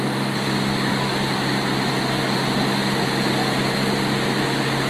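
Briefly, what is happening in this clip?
Surf washing steadily on the beach, with a steady low motor drone under it.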